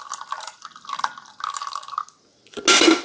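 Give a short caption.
The last of the coffee trickling and dripping from a glass carafe into a bowl.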